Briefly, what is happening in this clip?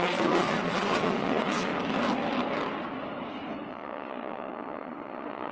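Sukhoi Su-35S fighter's twin AL-41F1S turbofan jet engines roaring as it manoeuvres overhead.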